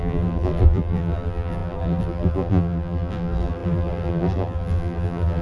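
Inside a JR Central 313 series electric train running on the track: a steady low rumble of wheels on rail, with sharp clicks every second or so as the wheels pass over rail joints.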